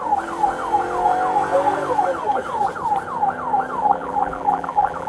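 Police patrol car siren on yelp, heard from inside the car's cabin: a fast repeating falling whoop, about four a second. The car is running code 3 through intersections on an emergency response.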